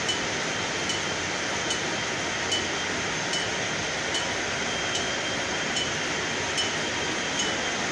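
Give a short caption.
Motor-driven valve lapping machine running, grinding diesel cylinder-head valves in against their seats.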